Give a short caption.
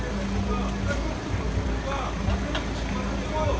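Street noise from stopped traffic: a steady low hum of idling car engines under the scattered voices of a crowd.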